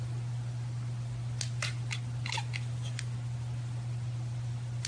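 A few sharp, irregular clicks over a steady low hum: two about one and a half seconds in, a quick cluster a second later, and one more near the end.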